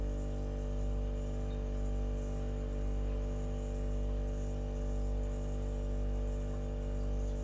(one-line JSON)
{"title": "vacuum cleaner, loft - Köln, refrigerator", "latitude": "50.92", "longitude": "6.95", "altitude": "55", "timezone": "GMT+1"}